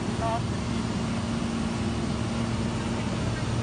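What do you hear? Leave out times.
A single-engine propeller plane on its takeoff run.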